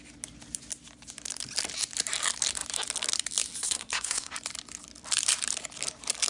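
Foil wrapper of a hockey card pack being torn open and crinkled by hand: dense, irregular crackling that grows busier and louder about one and a half seconds in.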